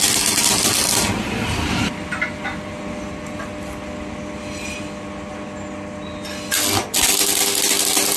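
Stick (arc) welding: the electrode arc crackles steadily for about two seconds while tacking a steel rod onto an iron window grill, then stops. It strikes again about six and a half seconds in and crackles through the end for a second tack weld. A steady hum runs beneath in the gap.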